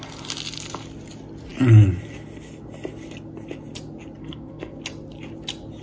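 A person biting into a bacon burger and chewing it, with small wet clicks and crunches from the mouth. A brief hum comes from the chewer about one and a half seconds in.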